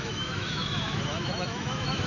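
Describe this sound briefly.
Busy street traffic, with vehicle horns honking briefly several times over the steady rumble of engines and many people's overlapping chatter.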